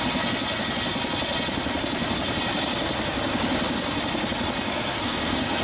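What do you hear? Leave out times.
Chinook twin-turbine tandem-rotor helicopter running steadily: a dense rotor and engine noise with a steady high turbine whine, unchanging throughout.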